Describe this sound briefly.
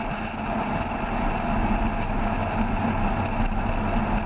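Mazda MX5's four-cylinder engine droning at a steady cruise under road and wind noise.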